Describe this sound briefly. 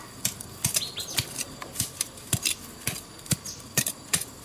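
A steady high insect drone with scattered bird chirps.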